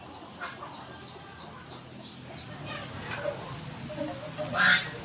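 Chickens clucking, with one loud, sharp call about five seconds in. A quick, high chirping, about five notes a second, runs through the first half.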